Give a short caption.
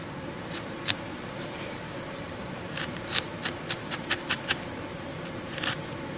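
Felting needle stabbing repeatedly into a felted wool ball, tacking loose wool roving down, each jab a short, faint sound. The jabs come irregularly.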